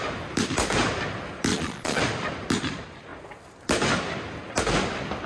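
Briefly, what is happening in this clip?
Pyro Specials 'Kiss from Hell' firework firing a rapid, dense series of shots and bursts.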